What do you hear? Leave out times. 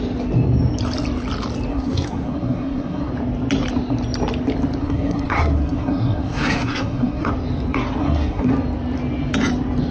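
Steel spoon stirring and scraping a wet curry in a metal kadai: irregular clinks and scrapes.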